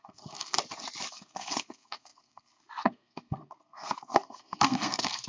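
A trading-card box being opened and a foil pack handled: irregular scraping, rustling and light taps of the box and its packaging. A louder stretch of crinkling foil wrapper comes near the end.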